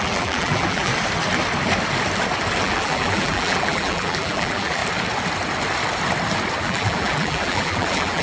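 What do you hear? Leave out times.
Steady rushing of the Azusa River, a clear, shallow mountain river flowing over a gravel bed.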